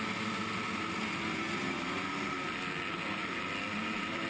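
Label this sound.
motocross bike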